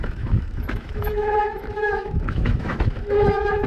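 Downhill mountain bike rattling and clattering over a rocky trail. A steady high-pitched whine from the bike sounds twice, each time for about a second: once starting about a second in, and again near the end.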